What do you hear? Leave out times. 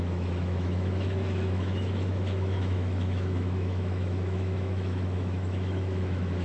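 Diesel engine of a heavy earthmoving machine running steadily at constant speed, with a low hum.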